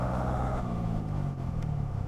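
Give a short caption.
Yamaha R15 sport bike's single-cylinder engine running on the move.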